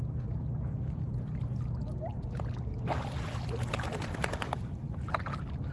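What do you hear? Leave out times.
A golden retriever and a small Morkie wading and sloshing in shallow water as the retriever dunks its head under.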